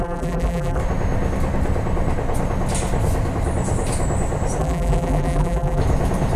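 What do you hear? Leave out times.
Moving passenger train heard from inside the carriage: a steady rumble of the wheels running on the rails.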